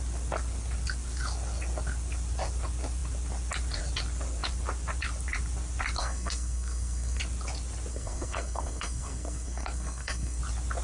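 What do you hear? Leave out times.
Close-miked eating.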